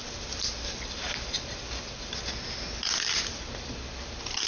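A Mora hook knife cutting shavings out of the bowl of a green maple wood spoon: a few faint light scrapes, then two louder short scraping cuts, one about three seconds in and one near the end.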